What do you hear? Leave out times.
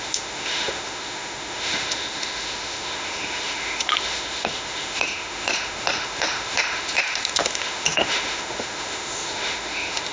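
A bushcraft knife batoned through small pieces of wood on a log chopping block, splitting kindling: sharp wooden knocks in two runs of about nine strikes each.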